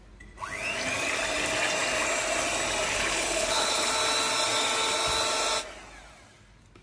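Electric hand mixer whipping cream in a glass bowl: the motor starts about half a second in with a rising whine, runs steadily for about five seconds, then cuts off suddenly.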